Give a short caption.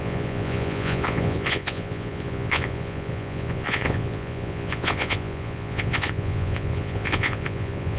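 Torque wrench and socket tightening ring-gear bolts on a differential carrier.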